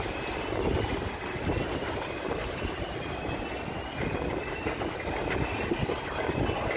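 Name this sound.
wind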